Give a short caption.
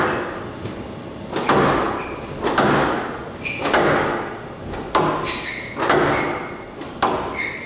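Squash rally.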